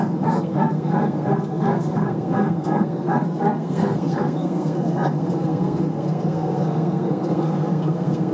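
Steady cabin hum of an Airbus A319 parked at the gate, heard from a window seat. For the first five seconds or so a short pulsing tone repeats about two to three times a second, then stops.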